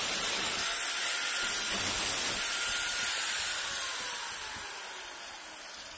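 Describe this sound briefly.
Angle grinder with a thin cut-off disc cutting through a steel square tube.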